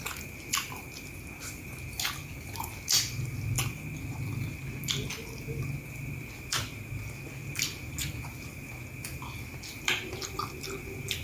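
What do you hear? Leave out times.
Close-up chewing and biting of a person eating goat curry meat with rice and noodles by hand: irregular mouth clicks and smacks, a few noticeably louder than the rest.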